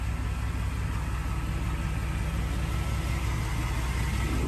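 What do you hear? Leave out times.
1996 Chevrolet 1500 Silverado pickup's engine idling steadily with a low, even rumble through its upgraded exhaust.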